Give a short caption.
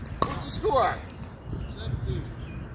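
Pickleball rally.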